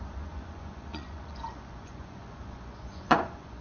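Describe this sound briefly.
Elderflower cordial poured faintly from a glass bottle into a shot glass.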